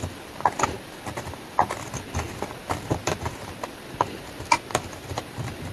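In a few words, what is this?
pen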